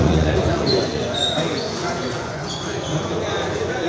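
Table tennis ball clicking back and forth between paddles and table in a rally, echoing in a large hall, with voices around.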